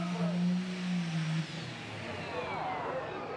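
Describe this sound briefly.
A John Deere pro stock pulling tractor's turbocharged diesel running hard at full throttle under load, with a high turbo whine that climbs steadily.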